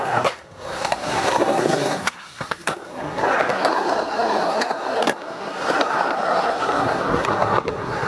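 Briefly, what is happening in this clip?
Skateboards rolling on concrete: a steady wheel rumble broken many times by sharp clacks of tail pops and boards landing.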